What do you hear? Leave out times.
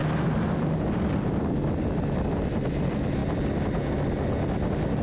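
KTM RC8R 1190 V-twin engine of a quad bike accelerating.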